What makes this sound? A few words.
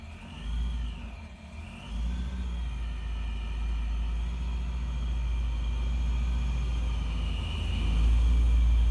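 car engine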